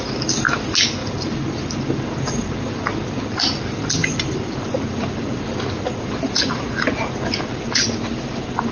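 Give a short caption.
Close-up sounds of a person eating by hand: chewing and mouth clicks, with soft wet squishes as fingers work rice, dal and omelette on the plate.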